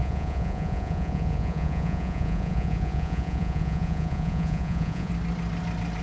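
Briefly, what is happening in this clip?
Mitsubishi Jeep J3 engine idling steadily with an even hum.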